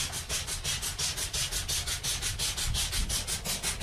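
Small steam engine running, its exhaust chuffing in a quick, even beat of about six puffs a second over a low rumble.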